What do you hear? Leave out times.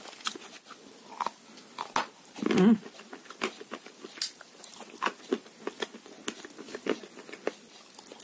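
Close-up crunching and chewing of edible chalk and clay: many small crisp crackles.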